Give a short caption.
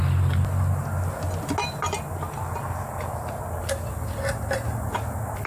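Metal camping gear clinking and knocking as it is packed into a bag.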